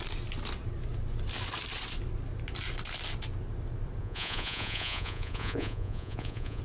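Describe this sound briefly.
Plastic packaging crinkling and being pulled open by hand in several bursts.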